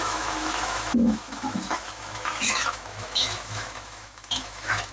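Vegetables sizzling with a little water in a hot stainless-steel wok, then a loud knock of the metal wok ladle about a second in, followed by repeated scraping and clattering of the ladle against the wok as the vegetables are stir-fried.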